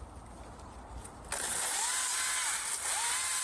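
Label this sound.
chainsaw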